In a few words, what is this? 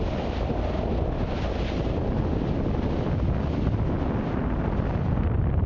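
wind noise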